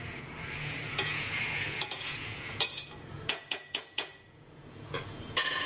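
A steel spoon scraping through cooked rice and clinking against a steel pot, with a quick run of sharp taps of metal on metal past the middle and a louder clank near the end.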